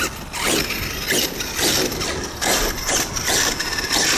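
Arrma Kraton EXB 1/8-scale RC truggy's brushless motor and drivetrain whirring and rattling in repeated short bursts, running on a 6S battery.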